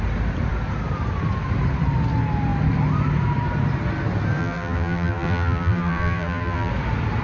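An emergency vehicle siren wailing, its pitch sliding slowly down and back up several times, over the steady rush of freeway traffic passing close by.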